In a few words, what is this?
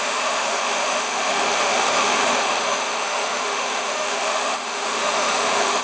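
CNC router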